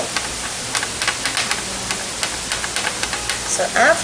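A quick, uneven run of about a dozen light, sharp clicks, starting about a second in and stopping shortly before the end.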